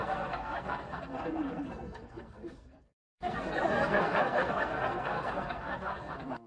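A jumble of people's voices with laughter. It stops briefly about halfway through, starts again, and fades out near the end.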